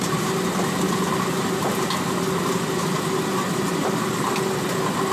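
Steady low hum of a car engine idling, heard from inside the cabin, with a few faint clicks.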